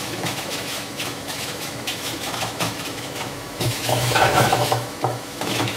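Chunks of peeled apple being picked up by hand from a wooden cutting board and dropped into a cake mould, pieces knocking against each other: a run of small taps and clicks, busier about four seconds in.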